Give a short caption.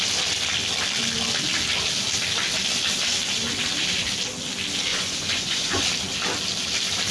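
A jet of water spraying with a steady hiss and pattering onto wet concrete and a German Shepherd snapping at it, with scattered small clicks and splashes.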